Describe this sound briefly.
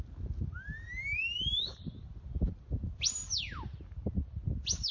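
Shepherd's whistle commands to a working border collie: one rising whistle.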